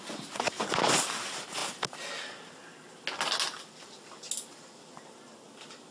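A loud knock about a second in, with a few softer knocks and clicks after it, then quiet room tone.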